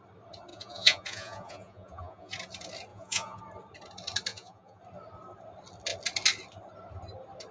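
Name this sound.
knife cutting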